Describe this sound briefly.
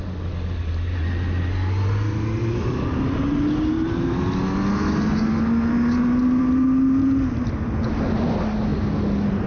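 Suzuki Bandit 600's inline-four engine pulling up through the revs and easing off again as the motorcycle rides along, with wind noise on the microphone.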